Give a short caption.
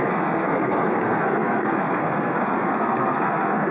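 Miniature steam locomotive pulling its train of open passenger cars past and away along the track; its running sound fades steadily into the distance.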